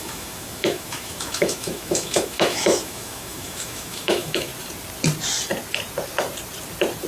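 A string of faint, irregular clicks and taps: the wooden handle end of a makeup brush poking and scraping at eyeshadow and coconut oil in a small plastic compact pan, breaking the powder up to mix it.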